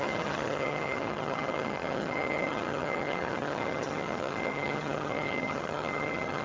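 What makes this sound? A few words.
reversing alarm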